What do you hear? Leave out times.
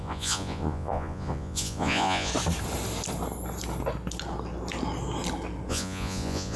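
A man chewing and biting into a butter chicken burrito close to a clip-on microphone: wet mouth clicks and soft crunches throughout.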